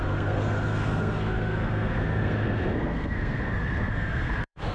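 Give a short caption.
Motor scooter running along a road.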